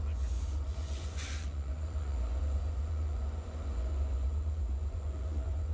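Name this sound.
diesel locomotive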